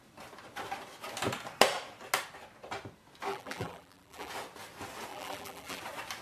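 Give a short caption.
Hands rummaging in a cardboard box of packaging: irregular rustles, scrapes and light knocks.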